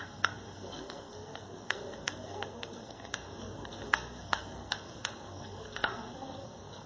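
Knife cutting through soft barfi in a metal tray, the blade clicking sharply against the tray about a dozen times at irregular intervals.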